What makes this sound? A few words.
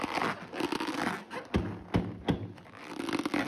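slime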